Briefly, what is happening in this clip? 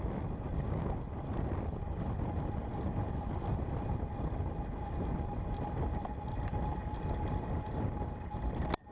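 Wind buffeting and traffic noise on a camera riding on a moving bicycle.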